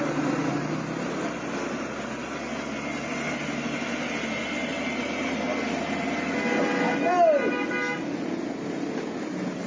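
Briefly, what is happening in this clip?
Mitsubishi Fuso heavy truck engine pulling hard on a steep, wet hairpin climb where trucks lose traction.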